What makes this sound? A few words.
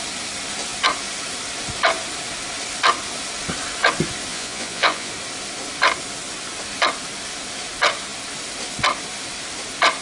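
clock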